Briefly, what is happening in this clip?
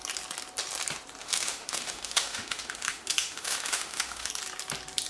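Thin clear plastic parts bag crinkling and rustling as it is handled and pulled open by hand.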